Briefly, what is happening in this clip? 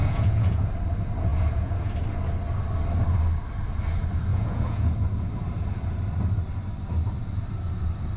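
AVG Stadtbahn tram-train running along the track, heard from the driver's cab: a steady rumble of wheels on rail with a steady tone under it and scattered clicks from the rails.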